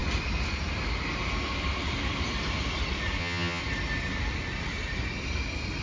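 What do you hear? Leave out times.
Passenger train running across the steel railway bridge close by.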